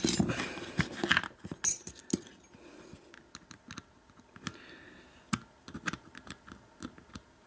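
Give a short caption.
Brass American 1100 padlock being handled and taken apart by hand: scattered small metal clicks, clinks and scrapes of the lock body, its key and small tools, coming in clusters several times.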